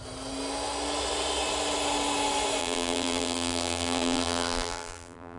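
Power miter saw starting up, running for about four seconds with a steady motor hum while cutting a pine rail to length, then winding down.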